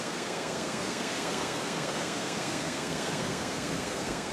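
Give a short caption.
Steady, even rush of ocean surf and wind.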